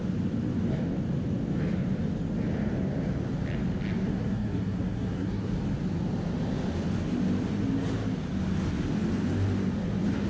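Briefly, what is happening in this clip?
Motocross bikes running and revving on an indoor dirt track, their engine pitch rising and falling as riders take the jumps, inside a large hall.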